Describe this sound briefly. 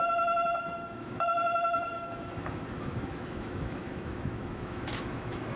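A tram coming through rail switches.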